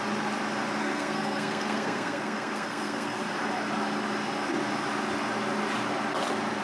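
Steady kitchen machinery hum with a low drone and a hiss over it, with a light tap about four and a half seconds in and another shortly after.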